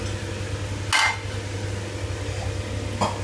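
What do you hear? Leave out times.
Steel spoon clinking against a stainless-steel pressure cooker and a steel plate as cooked dal rice is scooped out to taste.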